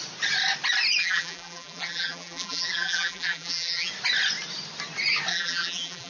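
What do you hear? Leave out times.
Rainbow lorikeets chattering with a continuous stream of short, shrill screeching calls, with wings flapping and splashing in the birdbath water now and then as they bathe.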